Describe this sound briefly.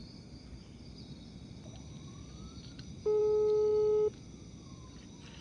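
Telephone ringback tone of an outgoing call that has not yet been answered.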